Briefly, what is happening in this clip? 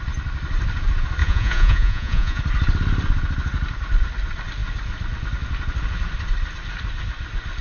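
Motorcycle engine running steadily at low speed on a rough dirt track, heard from the rider's seat.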